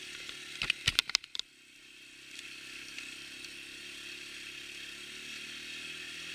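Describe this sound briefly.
1988 Yamaha Moto-4 225 ATV's single-cylinder four-stroke engine running under way.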